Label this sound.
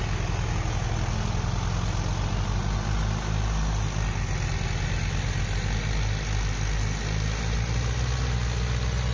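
tractor engine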